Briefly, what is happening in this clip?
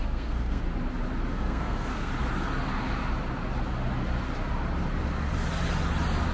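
City street traffic.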